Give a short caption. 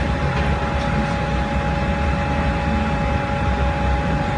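Hot-air rework station blowing steadily to reflow the chips on an Android TV box's board.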